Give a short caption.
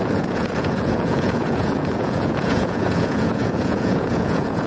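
PHA-20 diesel locomotive running at speed: a loud, steady rumble of engine and train, mixed with wind rushing over the microphone.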